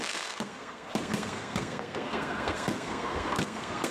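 Aerial firework shells bursting overhead: an irregular string of sharp bangs, about eight in four seconds.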